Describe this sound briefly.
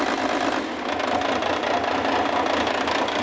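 International DT466 inline-six diesel engine running steadily just after starting, still cold, with its fuel system freshly bled.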